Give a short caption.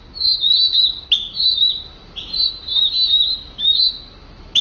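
Cardinal nestlings giving begging calls in the nest: short, high-pitched chirps.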